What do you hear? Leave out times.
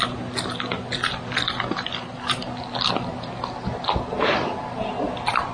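A dog chewing a hard Arm & Hammer Nubbies dental treat: irregular crunching bites and clicks.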